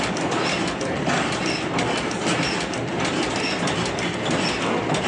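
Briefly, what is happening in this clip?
Several antique stationary gas engines running together, a steady mechanical clatter of valve gear, rods and flywheels with a regular ticking through it.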